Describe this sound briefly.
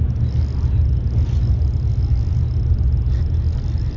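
Boat's outboard engine idling, a steady low rumble.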